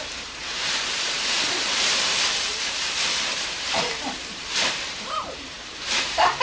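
Dry fallen leaves rustling and crunching as children dive and roll in a leaf pile, loudest for a few seconds early on, with a few short child vocalisations near the end.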